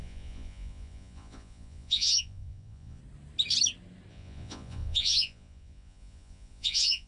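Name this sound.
songbird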